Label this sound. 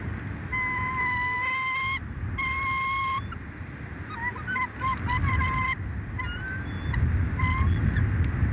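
bird calls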